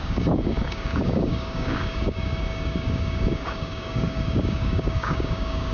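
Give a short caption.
Honda CBR650R inline-four motorcycle engine running, with a steady whine over a dense low rumble.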